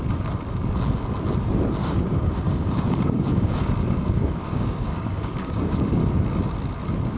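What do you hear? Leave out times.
Loud, gusty wind buffeting on the microphone of a handlebar-mounted GoPro camera on a moving bicycle, with the rumble of the bike rolling over the road beneath it.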